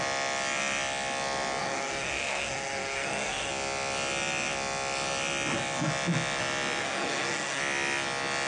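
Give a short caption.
Electric dog-grooming clipper fitted with a skip-tooth blade, running with a steady buzzing hum as it shaves through a dog's heavily matted coat.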